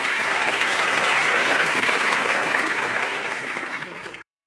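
Audience applauding at the close of a speech; the applause cuts off suddenly near the end.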